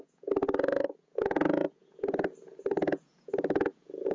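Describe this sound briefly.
Common frogs (Rana temporaria) giving their low, purring spring spawning croaks.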